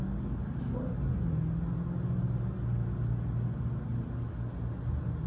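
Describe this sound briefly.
A low, steady mechanical drone whose pitch wavers slowly.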